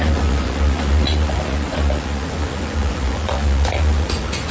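Sharp metallic clicks and clinks, a handful spread out and the loudest two close together near the end, as a screwdriver pries apart the metal body halves of a ceiling fan motor. A low hum runs underneath and fades about halfway.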